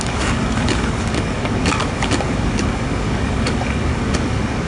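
Wooden chopsticks clicking lightly against a food dish during eating: a few faint clicks, one sharper about two seconds in, over a low steady room hum.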